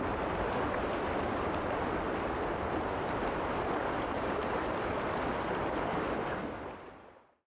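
Steady wash of lake water against a rocky shore with some wind, fading out to silence near the end.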